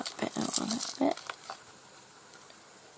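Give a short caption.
Paper and card of a handmade journal being handled and folded: scattered crinkles and clicks.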